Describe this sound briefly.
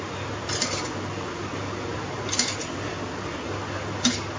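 Steel spoon clinking against a steel plate and tiffin box as hilsa pieces are laid into mustard paste and coated, about a dozen light, irregular clinks. A steady low hum runs underneath.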